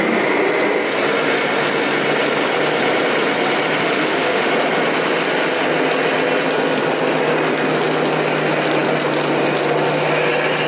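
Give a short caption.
Radio-controlled model trucks running: a steady mechanical hum from small motors and gearing, with whining tones that rise and fall in pitch as the models speed up and slow down.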